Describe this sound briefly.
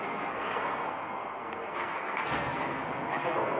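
Steady, dense, echoing noise of an indoor ice rink during hockey play, with a few faint knocks.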